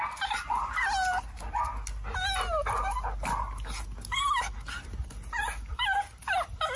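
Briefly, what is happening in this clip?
Cavalier King Charles Spaniel giving a long string of short, high, meow-like whining cries at the peak of its excitement during rough play with another dog. Many of the cries slide down in pitch.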